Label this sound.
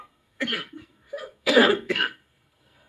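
mortar and pestle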